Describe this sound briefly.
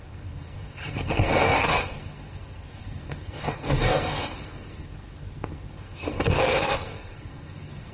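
Needle and cotton embroidery thread pulled through cross-stitch fabric.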